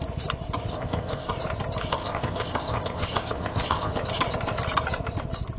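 Small stationary engine driving an irrigation water pump, running steadily with a rapid low chugging and sharp, irregular clattering ticks over a steady hum.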